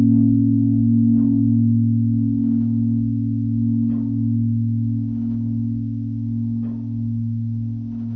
Bruges, Belgique - Brugge bells
The Brugge bells in the Onze-Lieve-Vrouwkerk. Recorded inside the tower with Tim Martens and Thierry Pauwels.
This is the solo of the biggest bell.